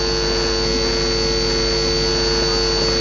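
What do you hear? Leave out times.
Steady electrical hum made of several constant tones, including a thin high whine, holding an even level.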